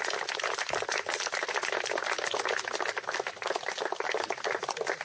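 A crowd applauding, with dense, irregular clapping that fades out right at the end.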